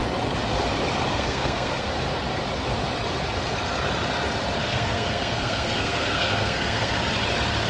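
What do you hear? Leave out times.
Diesel locomotive engine idling steadily.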